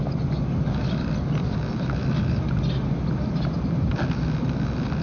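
A cat eating from a shallow plastic tray, giving scattered faint, irregular clicks, over a steady low rumble.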